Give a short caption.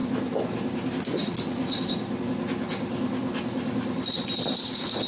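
Two small dogs, a Shorkie and a Morkie, play-fighting on carpet: scuffling and jostling.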